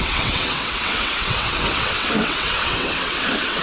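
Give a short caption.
Pressure-washer lance spraying a wooden fence: a steady hiss of the water jet striking the boards as it strips off algae.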